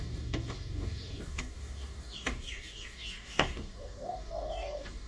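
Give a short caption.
Birds calling.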